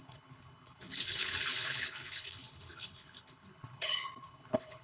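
Hot noodle cooking water poured from a saucepan through a mesh strainer into a stainless steel sink, a splashing gush that lasts about two seconds and tails off, followed by a single sharp clank.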